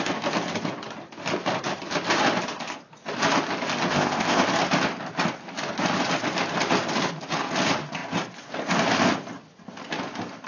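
Brown paper bag crinkling and tearing as an Australian Terrier bites, shakes and rips at it: a dense, crackling rustle that goes on in long stretches, broken by two short lulls.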